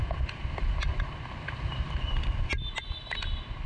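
Wind buffeting the microphone on a moving motorbike in heavy rain: a steady low rumble scattered with sharp, irregular ticks of raindrops striking it. A thin high tone sounds briefly past the middle.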